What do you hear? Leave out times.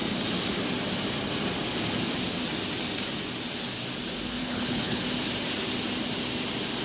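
Steady rushing noise of a large steel fabrication workshop, with machinery running in the hall and no single distinct event.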